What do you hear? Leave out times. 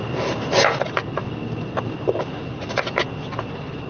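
Kitchen knife cutting on a wooden cutting board.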